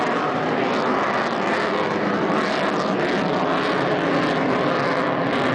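Lockheed Martin F-22 Raptor's twin Pratt & Whitney F119 turbofan engines, a loud, steady jet noise as the fighter flies its display overhead.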